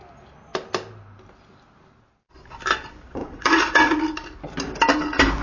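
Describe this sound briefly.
Kitchen clatter: a few knife strokes on a cutting board.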